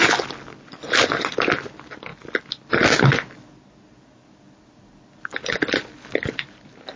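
Plastic bag of shredded cheese crinkling as it is shaken and tipped out over a lasagna, in several short crackly bursts with a lull of about two seconds midway.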